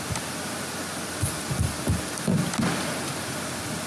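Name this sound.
computer mouse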